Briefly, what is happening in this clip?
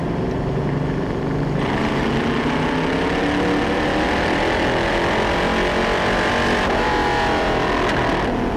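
Vintage dirt late model race car's V8 engine at race pace, heard close from the car. The revs drop off going into the turns and climb again down the straights.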